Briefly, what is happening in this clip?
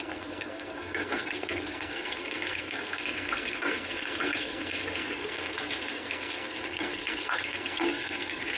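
Cumin seeds and chopped green chillies sizzling in hot oil in a non-stick kadhai, a steady hiss as the tadka cooks.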